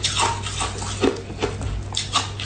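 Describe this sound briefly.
Chewing and crunching mouthfuls of frozen foam ice: dense, rapid crunches with brief pauses, over a steady low hum.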